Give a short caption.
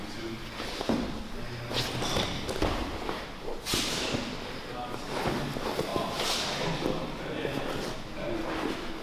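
Brazilian jiu-jitsu grappling on mats: repeated thuds and scuffling as bodies and cotton gis shift and hit the mat, with voices at times in between.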